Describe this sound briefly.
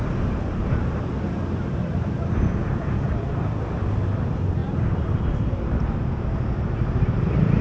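Steady city traffic noise from a wide avenue, a low rumble and hiss.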